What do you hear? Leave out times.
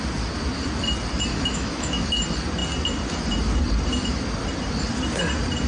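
Forest ambience: a steady low rumble with short, thin, high chirps repeating now and then, from small creatures in the woods.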